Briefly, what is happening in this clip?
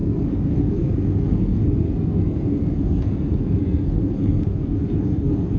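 Steady in-flight cabin noise of an Airbus A320-232 from a window seat over the wing: the low, even rush of airflow and its IAE V2500 turbofan engines, with a faint steady high whine above it.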